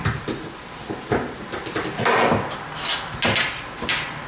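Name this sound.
computer mouse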